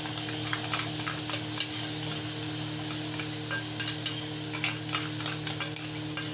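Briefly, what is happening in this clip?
Masala of onions and ground spices sizzling in hot oil in a kadhai, with a metal spatula stirring and scraping against the pan.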